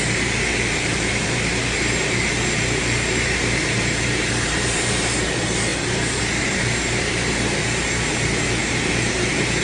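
Dyson hair dryer running steadily: an even rush of blown air with a faint high, steady whine from the motor.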